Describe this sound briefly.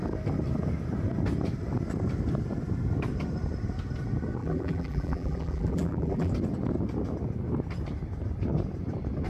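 Seaton Tramway electric tram running along its narrow-gauge track: a steady rumble of wheels on rail, with scattered clicks over the rail joints and a faint whine from the traction motors that drifts slightly in pitch.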